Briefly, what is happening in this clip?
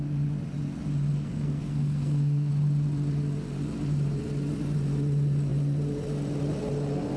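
Ariens Zoom 42 zero-turn riding mower running while mowing.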